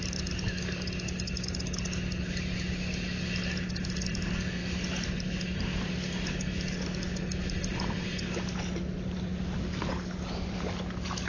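A running engine with a steady low hum and rumble. Faint clicks come over it early, and a few small knocks come in the last few seconds.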